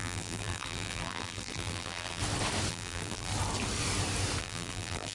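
A single sharp clink that rings briefly, as chopsticks are set down against a stoneware serving plate, then a faint crackling hiss with a couple of light clicks.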